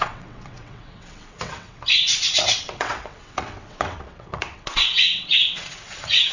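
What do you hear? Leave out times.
Plastic lunch box handled with a run of light clicks and knocks as biscuits go in, the lid is pressed shut and the front clip snaps closed.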